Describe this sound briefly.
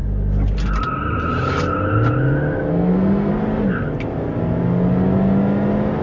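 A car engine under hard acceleration from a standstill through the gears.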